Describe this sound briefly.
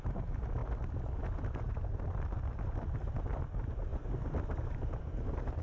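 Snowmobile engine running steadily at riding speed, heard from on board the sled, with heavy wind buffeting the microphone. The engine note steps up and down a little now and then.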